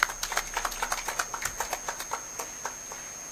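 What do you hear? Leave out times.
A small group of people clapping by hand.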